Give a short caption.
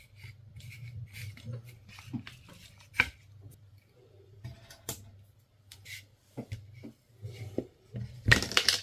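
Small hand-work sounds from making a micro jig lure: scattered clicks, rustling and scraping.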